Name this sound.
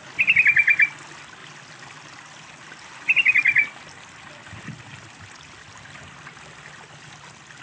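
bulbul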